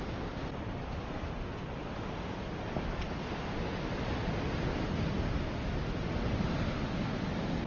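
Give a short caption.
Steady wash of ocean surf breaking on a rocky coast, mixed with wind buffeting the microphone.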